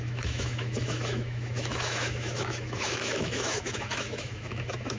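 Zipper on a fabric-covered hard headphone travel case being drawn open: a run of rasping scrapes, louder about three seconds in, over a steady low hum.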